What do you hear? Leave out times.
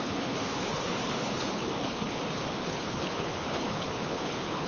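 Heavy rain falling steadily, an even hiss of rain with the patter of scattered drops.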